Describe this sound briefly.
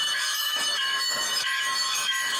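Many bells ringing without pause, their overlapping tones merging into a steady, unbroken ring.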